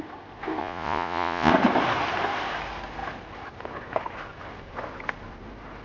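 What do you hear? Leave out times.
Dogo Argentino plunging into a creek.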